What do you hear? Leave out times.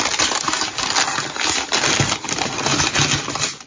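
Packaging around a packet of seed beads being crinkled and torn open by hand.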